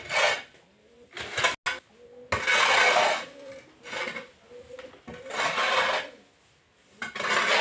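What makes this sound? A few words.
scraper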